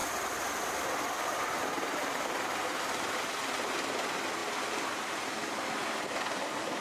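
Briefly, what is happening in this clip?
CMV-22B Osprey's twin proprotors and turboshaft engines heard at close range: a loud, steady rush with a faint high whine.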